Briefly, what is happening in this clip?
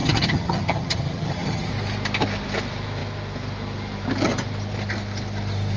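A steady low hum.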